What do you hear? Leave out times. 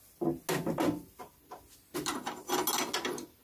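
Hands working on the metal burner assembly of a Vaillant gas wall boiler: irregular clicks, scraping and rattling of metal parts.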